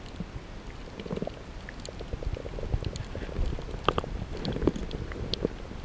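Muffled low rumble of water moving around an underwater camera's waterproof housing, with scattered sharp clicks and crackles, a few louder ones about three and a half and four and a half seconds in.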